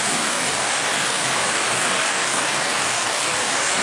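Steady, even hiss of water, like heavy rain.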